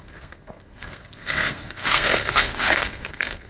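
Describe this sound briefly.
Dry fallen leaves rustling and crunching in several short bursts with quiet gaps between, as feet shift and hands pick cashew apples out of the leaf litter.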